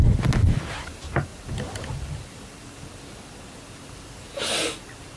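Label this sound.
cat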